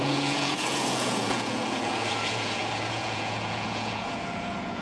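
Race truck engines running on the circuit: a steady engine drone whose note holds and then shifts to a lower one partway through, over a broad rush of noise.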